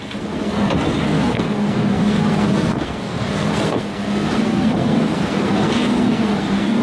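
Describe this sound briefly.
Twin outboard motors of a center-console boat running at speed through rough water, a steady drone, with wind rushing on the microphone and several sharp slaps as the hull hits the waves.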